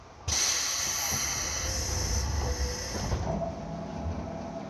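Sudden loud hiss of compressed air released from a JR 205 series electric train's air system. It starts about half a second in, holds for about three seconds, then eases off into a quieter steady hiss.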